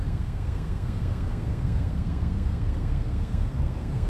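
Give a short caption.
Low, steady rumble and hiss of a large Freshwater-class diesel ferry manoeuvring onto its wharf, propellers churning the water, mixed with wind rumbling on the microphone.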